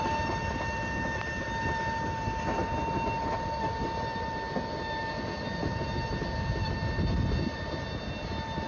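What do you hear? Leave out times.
Tully Mill diesel cane locomotive Tully-3 hauling a rake of loaded sugarcane bins past at low speed: engine running with rumbling and knocking from the wheels and bins on the track, over a steady high whine.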